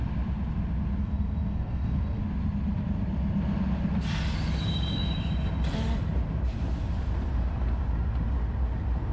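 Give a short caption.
Freight train of tank cars rolling past with a steady low rumble of wheels on rail.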